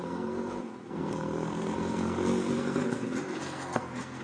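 A motorcycle engine passing close by, getting louder about a second in and easing off again near the end.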